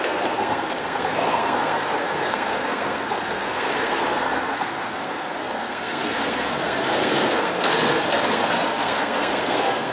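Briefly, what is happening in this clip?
Street traffic: vehicles passing one after another, each swelling and fading away.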